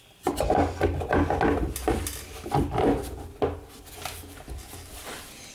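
Plastic air cleaner cover being pushed down into place over the air filter of a small Honda-clone engine: a quick run of plastic knocks and rubbing scrapes lasting about three seconds.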